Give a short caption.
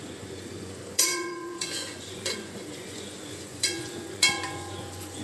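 Onions and chillies frying in hot oil in a pressure cooker pot, a steady sizzle.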